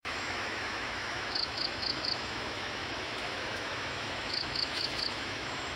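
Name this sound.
animal call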